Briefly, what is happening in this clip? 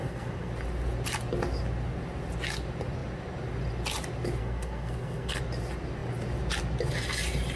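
Gloved hands squeezing and rubbing crumbly glutinous rice flour dough against a stainless steel bowl: soft crunching and squishing with scattered light clicks, over a steady low hum. The dough is still dry and short of water, so it breaks into crumbs rather than coming together.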